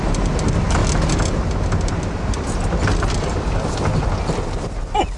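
A vehicle driving on a gravel road, heard from inside the cab: a steady low rumble with scattered ticks and rattles. Near the end, two short calls ring out, each dropping in pitch.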